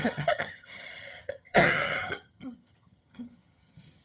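Laughter trailing off, then one loud, harsh cough about two seconds in, followed by a couple of faint breathy sounds.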